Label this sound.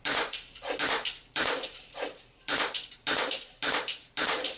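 airsoft pistol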